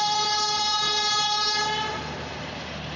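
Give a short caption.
Freight train of covered goods wagons rolling past with a steady rumble.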